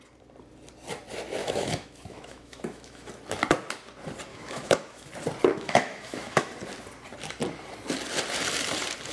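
A knife slitting the packing tape on a cardboard box, then the box flaps being pulled open with scraping and sharp cardboard knocks. Near the end, crumpled brown packing paper rustles inside the box.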